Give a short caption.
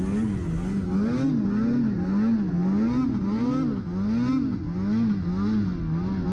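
Two-stroke snowmobile engine under load in deep snow.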